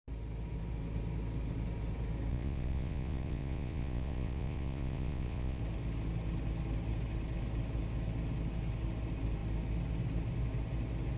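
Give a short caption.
A steady low mechanical drone with a hum and no breaks or changes, like a nearby engine or machine running at idle.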